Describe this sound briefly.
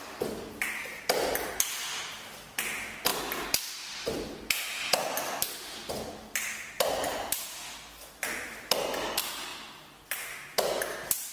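Body percussion played with the hands.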